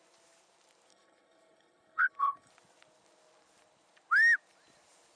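A shepherd whistling commands to a working sheepdog. About one and a half seconds in comes a short two-note whistle: a quick rising note, then a lower held one. Near the end comes one loud whistle that rises and falls.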